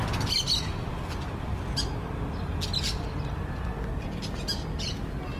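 Birds chirping, short high calls coming several times, over a steady low outdoor background rumble.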